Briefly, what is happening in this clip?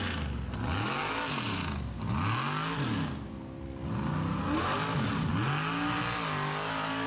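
Engines of lifted mud trucks on big tractor tires being revved hard again and again, the pitch sweeping up and down in repeated surges. The sound comes from several trucks in turn.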